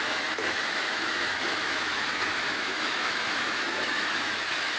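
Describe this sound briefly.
Steady, even rushing hiss of running commercial kitchen equipment.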